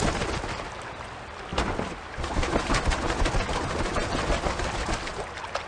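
Great cormorants in a shallow stream: bird calls and light splashing of water as one bird flaps and shakes its wings.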